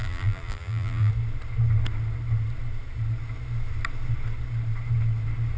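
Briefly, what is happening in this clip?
Low, muffled rumble of a four-wheel-drive vehicle's engine and drivetrain, picked up through a hood-mounted GoPro's housing as the vehicle climbs a dirt trail. A few sharp knocks from bumps.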